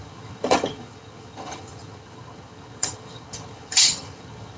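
Sharp metallic clicks from a push-button (spring-loaded) folding knife being handled, six in all; the loudest comes about three and a half seconds in with a short ring, as the blade snaps open and locks.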